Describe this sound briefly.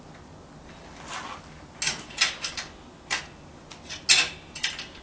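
Irregular metallic clicks and clinks of a small flat multi-wrench working the kickstand mounting bolt on a bicycle frame, as the kickstand is tightened into place.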